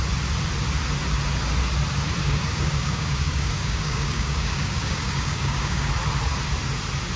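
WashTec SoftCare² car wash gantry running: a steady rushing noise over a low hum.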